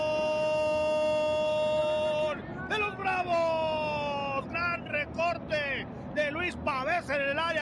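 TV football commentator's long drawn-out goal call, a single held shout that cuts off about two seconds in. It is followed by a second long call falling in pitch, then rapid excited commentary.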